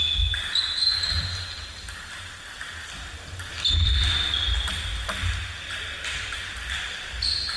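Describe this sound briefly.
A table tennis rally: the celluloid ball clicks sharply off the bats and the table, while the players' shoes thud and squeak on the wooden gym floor.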